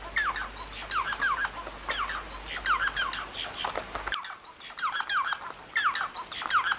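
Bengalese finch (society finch) chirping: quick runs of short, downward-sweeping notes in two bursts, with a brief pause about halfway through.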